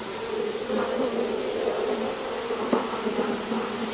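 Honeybees buzzing faintly around a brood frame lifted out of a nuc hive, a low hum that comes and goes, with a light tap about three seconds in.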